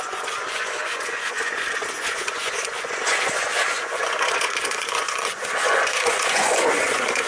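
Yellow plastic spreader scraping thickened epoxy along plywood, played back sped up: a busy run of quick scrapes and clicks.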